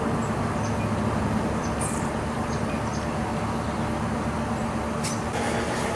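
Steady low mechanical hum of outdoor background noise, with a few faint short high chirps; the sound changes about five and a half seconds in.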